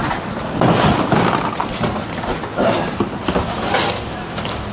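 A few light knocks and clatters, with quiet scuffing between them, as plastic five-gallon water containers are handled.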